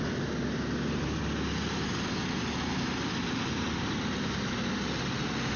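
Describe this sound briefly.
Diesel tractor engines running with a trailed forage harvester chopping grass and blowing it into a silage trailer: a loud, steady mechanical din with a low engine hum underneath.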